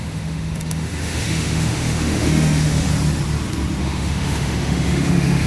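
A motor vehicle engine running nearby: a steady low hum that grows gradually louder.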